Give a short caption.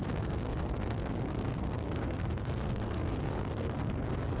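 Steady wind rush and road noise picked up by a camera mounted on the hood of a moving car, loudest in the low rumble.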